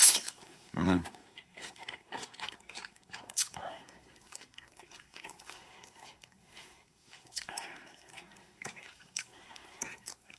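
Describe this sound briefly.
A person chewing mouthfuls of tuna and lemon linguine close to the microphone, with wet smacks and short crunches, and a fork scraping and clicking on the plate as it twirls the pasta.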